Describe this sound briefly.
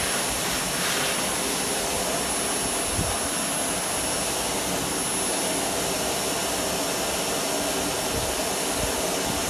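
Canister vacuum cleaner running steadily with a thin high whine, its floor brush being pushed back and forth over a rug.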